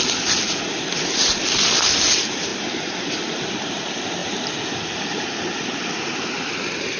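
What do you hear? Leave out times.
River water flowing steadily, a continuous rushing.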